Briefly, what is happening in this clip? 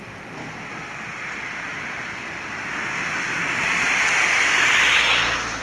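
A car passing close by on the street.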